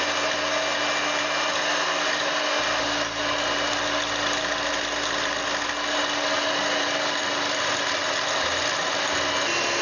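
Electric hand mixer running steadily, its twin beaters whipping egg whites in a glass bowl for meringue as sugar is added gradually. The motor note shifts slightly higher near the end.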